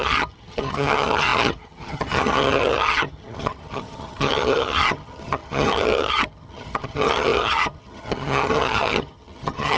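Hand spokeshave cutting Western red cedar along a canoe paddle blade. A run of rasping shaving strokes, each about a second long with short pauses between, taking off curled shavings.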